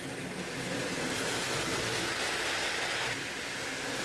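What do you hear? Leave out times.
HO-scale slot-car big rigs running on a plastic slot-car track. The small electric motors and running gear go louder as a rig passes close and fall away again, several times over, with a few sudden jumps in level.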